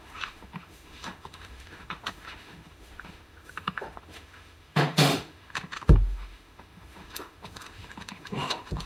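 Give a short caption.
A cat crunching dry kibble from a plastic bowl: a steady run of irregular, crisp bites and chews.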